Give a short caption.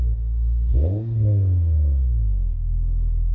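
Honda Civic Si FA5 sedan's 2.0-litre four-cylinder idling through an Invidia Q300 cat-back exhaust with a large muffler, heard at the tailpipe. Five quick throttle blips, climbing from about 3,000 to 5,000 rpm, each falling back to a steady idle.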